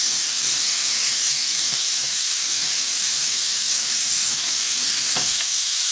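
Pieces of seasoned pork loin sizzling steadily on a hot cast-iron grill pan, with a couple of faint knocks about one and a half seconds in and near the end as pieces are moved on the pan.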